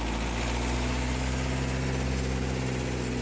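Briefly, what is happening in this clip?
Engine of an old open-top 4x4 running under way, heard from inside the vehicle.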